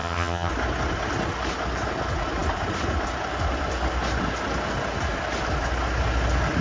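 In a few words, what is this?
truck engine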